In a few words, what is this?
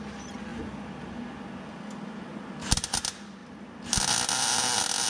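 welder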